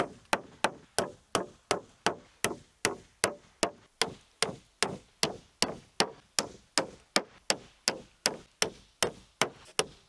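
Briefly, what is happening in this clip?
Claw hammer driving nails through an OSB sheet into a wooden plank frame.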